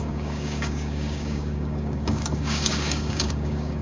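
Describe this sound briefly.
Sandblaster blast gun spraying abrasive at a glass mug in a steady loud hiss with a steady tone, a touch-up pass to etch letter edges through a vinyl stencil.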